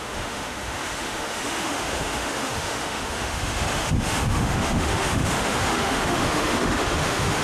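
Surf washing and breaking over jetty rocks, with wind buffeting the microphone; it grows louder from about four seconds in.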